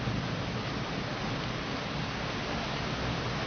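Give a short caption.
Thunderstorm: rain falling steadily.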